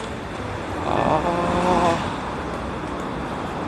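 Road traffic: a motor vehicle passes, its engine note swelling and fading about a second in, over steady traffic noise.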